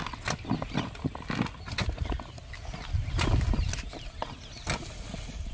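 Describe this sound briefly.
Hand hoes chopping and scraping into a heap of cow dung and knocking against a basin as the manure is pulled in: irregular scrapes and knocks, several of them sharp.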